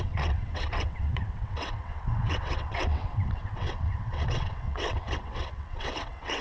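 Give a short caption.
Wind buffeting the microphone as a low, uneven rumble, with scattered rustles and clicks of gear being handled close by.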